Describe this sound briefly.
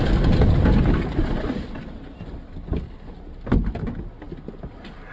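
Car collision heard from inside a vehicle.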